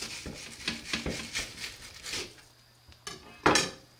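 All-steel kitchen knife slicing a yellowtail fillet on a plastic cutting board: a run of short scraping strokes, then a louder clack near the end as the knife is laid down on the board.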